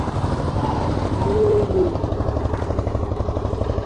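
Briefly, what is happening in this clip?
Motorcycle engine running at road speed, heard from the rider's own bike, as a fast even pulsing.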